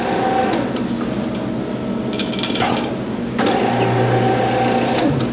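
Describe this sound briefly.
Electric tube-rolling machine running as a stainless steel handrail tube is fed through its rolls to bend it into a spiral.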